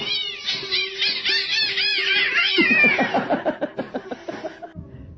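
Two cats in a standoff yowling at each other in quick, rising-and-falling cries, turning about two and a half seconds in to a lower, rapidly pulsing growl.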